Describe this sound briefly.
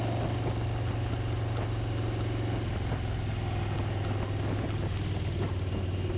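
Motorcycle engine running steadily at cruising speed, heard from on board the riding bike.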